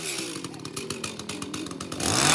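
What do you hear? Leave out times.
A small engine running loudly at a steady pitch.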